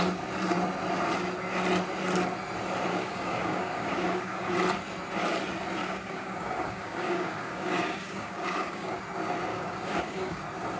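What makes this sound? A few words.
immersion blender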